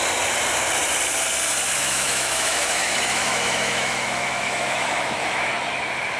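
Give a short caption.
Airbus A319-111's CFM56 jet engines spooling up for the takeoff roll.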